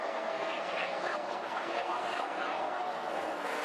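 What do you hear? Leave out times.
A field of late model stock car V8 engines racing on an oval track, loud throughout. The engine notes swell and sweep up and down in pitch over and over as the pack comes around and passes.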